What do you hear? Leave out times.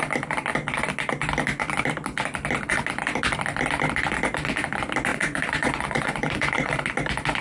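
Fast, continuous typing on a KBD67 Lite R1 mechanical keyboard with H1 switches, SA profile keycaps, a PE foam mod and case foam: dense keystroke clacks that sound like a ping pong ball.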